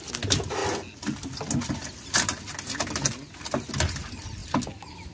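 Wet monofilament gill net hauled by hand over the gunwale of a small boat, water splashing and dripping off the mesh in irregular bursts.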